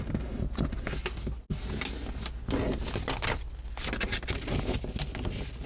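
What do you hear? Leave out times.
A sheet of paper being folded into a paper airplane on a cardboard surface: uneven rustling and crinkling as the paper is handled, folded and pressed flat, with scattered sharp taps.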